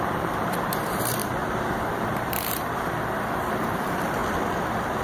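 Steady background noise with a few faint, brief scratching sounds.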